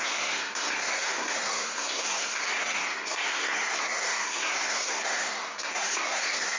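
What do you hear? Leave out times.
Hands clapping, a dense patter that swells and eases in repeated surges.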